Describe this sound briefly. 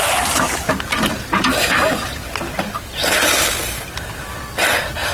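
River water splashing and sloshing around a person wading chest-deep, in irregular bursts with small sharp splashes in between.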